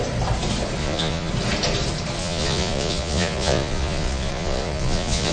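Kitchen tap running into a stainless-steel sink, the water splashing over strawberries being rinsed by hand.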